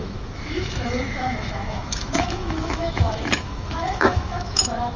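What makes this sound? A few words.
spoon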